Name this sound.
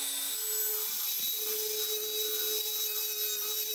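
angle grinder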